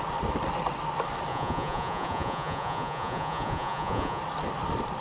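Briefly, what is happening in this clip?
Road bicycles rolling on asphalt in a group, heard from a camera mounted on one of the bikes: steady tyre and wind noise.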